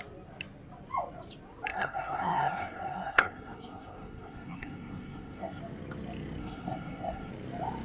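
A rooster crowing once, about a second long, starting about one and a half seconds in, with scattered small bird chirps and a single sharp click about three seconds in.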